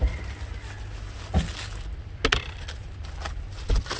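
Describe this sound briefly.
Clear plastic film crinkling and rustling as hands wrap it around a dyed shirt bundle, with scattered sharp crackles.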